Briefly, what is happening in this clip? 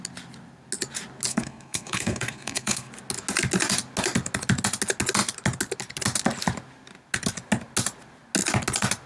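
Typing on a computer keyboard: quick runs of key clicks in bursts, broken by short pauses in the later part.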